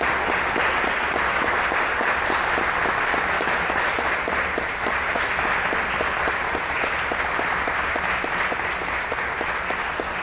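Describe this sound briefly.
Audience applauding.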